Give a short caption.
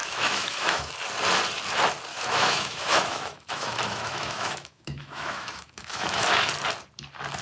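Soaked white soap being crushed and squished by hand onto a sponge, and the lathered sponge squeezed: wet crunching and crackling of soft soap and foam. It comes in irregular stretches broken by brief pauses.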